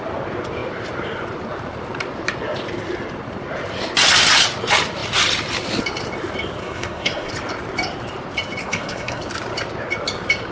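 Fish pan-frying in oil, with scattered small crackles and pops. A short, loud burst of noise comes about four seconds in, and a sharp click comes near the end.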